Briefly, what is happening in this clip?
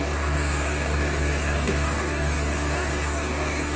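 John Deere 1025R compact tractor's three-cylinder diesel engine running steadily while its front blade pushes snow.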